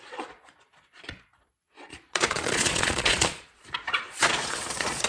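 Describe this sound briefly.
A tarot deck being shuffled by hand.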